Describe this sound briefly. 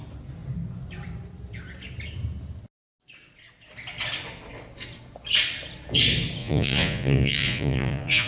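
Budgerigars chirping: short, sharp calls now and then.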